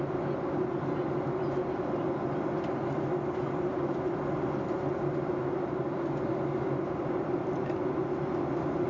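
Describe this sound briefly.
Steady drone of a Boeing 737-800's cabin in flight, engine and airflow noise with a low hum, heard while the jet descends.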